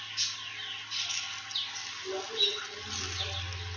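Small birds chirping a few times, short downward-sliding calls, over a steady low hum that gets louder about three seconds in.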